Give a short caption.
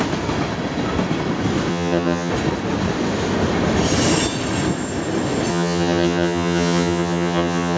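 Cars of a mixed freight train rolling past: a steady rumble and clatter of steel wheels over the rail joints.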